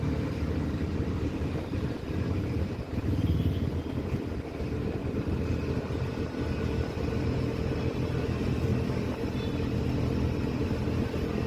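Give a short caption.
Auto-rickshaw engine running as the rickshaw drives through city traffic, its engine note shifting as it speeds up and slows, with road noise around it.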